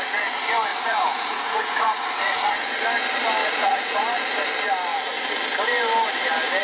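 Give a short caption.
A distant station's voice coming in over a CB radio receiver, buried in steady static hiss: an 11-metre skip signal from Australia, which the operator calls a Q5 copy with a clean signal.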